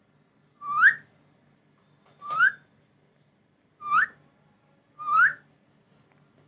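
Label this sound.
parrot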